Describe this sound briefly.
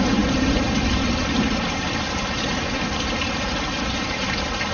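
Steady heavy rain falling, with water pouring and splashing.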